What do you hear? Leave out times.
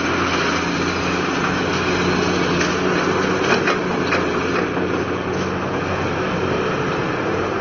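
Hydraulic excavator's diesel engine running steadily as it demolishes a building.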